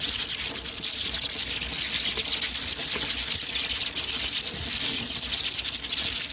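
Bats chittering together: a dense, steady high-pitched chatter of many overlapping tiny squeaks and clicks.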